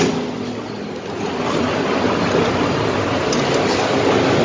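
Two sharp metallic clicks, one just after the start and one near the end, with a few faint ticks between, as the parts of a dismantled scooter engine are handled, over steady background noise.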